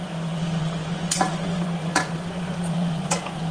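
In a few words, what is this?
ladle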